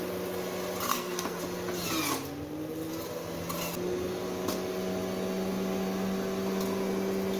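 Panasonic juicer-blender motor running steadily while juicing watermelon, with a few short knocks. Its pitch dips about one and a half seconds in, then climbs back to speed.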